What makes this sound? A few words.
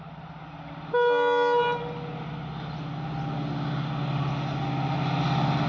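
train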